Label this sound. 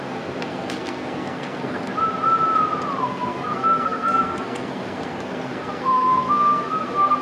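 whistling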